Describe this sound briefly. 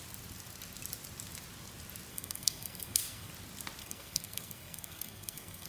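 Wood logs burning in an open fireplace: a steady low rumble under scattered crackles and sharp pops.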